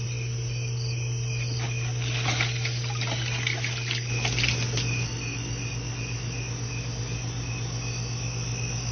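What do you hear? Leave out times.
Crickets calling steadily at night, a fast pulsing chirp that never lets up, over a low steady hum.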